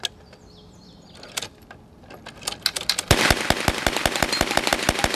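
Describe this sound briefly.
Tippmann Armory TG-900 hand-cranked 9mm Gatling gun: a few light, scattered clicks as the crank starts turning and the gun hangs up briefly.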